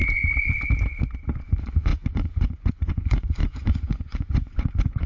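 A high, steady whistle-like tone for about a second, then a rapid, irregular string of sharp knocks and thumps as an airsoft player moves fast through the building.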